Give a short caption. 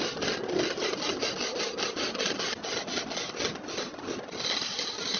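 Wood lathe turning a square wooden blank for a cot leg.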